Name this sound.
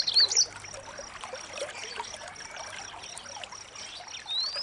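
songbird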